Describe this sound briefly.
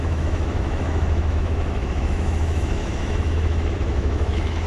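Robinson R44 helicopter running steadily with its rotor turning, a low pulsing rotor thrum under a steady engine and rotor drone.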